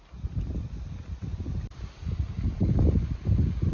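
Wind buffeting the microphone: an irregular low rumble that grows louder about halfway through.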